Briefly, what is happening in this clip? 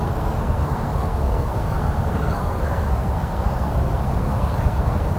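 Steady, dull rush of air over the small onboard camera's microphone of an RC model plane in flight, mostly low in pitch. Faint high chirps come through now and then.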